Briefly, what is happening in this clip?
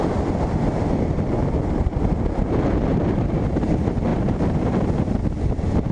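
Steady wind rush on the microphone of a bass boat under way at speed, with the boat's motor and water against the hull mixed underneath.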